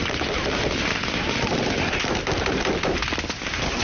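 Small-arms gunfire in a firefight: many shots in quick, irregular succession.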